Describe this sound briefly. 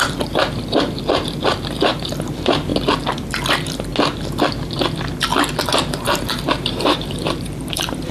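Close-miked eating of vegetarian mì Quảng noodles and toppings: steady chewing with many short, wet mouth clicks.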